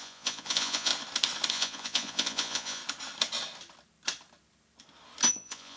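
Typewriter keys clacking rapidly for about four seconds, then a few single keystrokes. Near the end comes a short ding of the carriage-return bell and a final clack.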